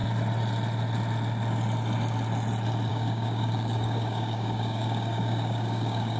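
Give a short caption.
New Holland 1545 combine harvester running steadily while harvesting rice, its engine and threshing drives making a constant low hum.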